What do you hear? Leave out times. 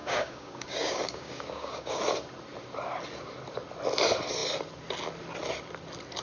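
A person slurping and chewing forkfuls of spicy instant noodles, in a string of short, irregular wet sucking and mouth noises, a few of them longer.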